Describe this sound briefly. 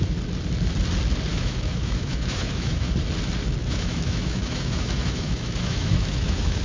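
Heavy rain hitting a moving car's roof and windshield, heard from inside the cabin over a low road rumble.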